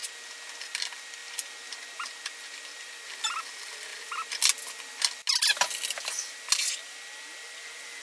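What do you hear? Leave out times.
Small irregular clicks, taps and scrapes of hand assembly: screws, spacers and pliers handled against a laser-cut wooden enclosure and its circuit board.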